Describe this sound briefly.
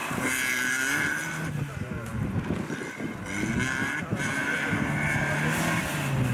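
Skoda Fabia hatchback's engine revving hard through a slalom, its pitch climbing and dropping with throttle and gear changes, with tyres squealing as the car slides round the gates.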